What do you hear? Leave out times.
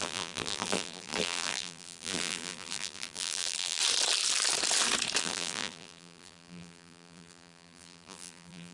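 Plastic-foil wrapper of a trading-card pack crinkling as it is handled.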